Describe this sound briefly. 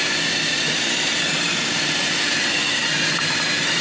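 Several battery-powered Thomas TrackMaster toy trains running on plastic track: a steady small-motor whirr with a thin high whine.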